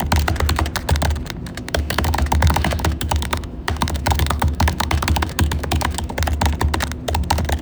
Sound effects > Human sounds and actions
Recording of person typing email on Apple MacBook Air in quiet university lounge. Recorded September 2, 2025.